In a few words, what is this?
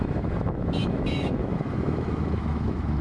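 car engine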